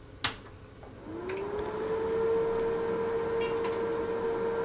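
A sharp click as the OWON P4305 lab power supply is switched back on. About a second later its cooling fan spins up with a rising hum that settles into a steady tone.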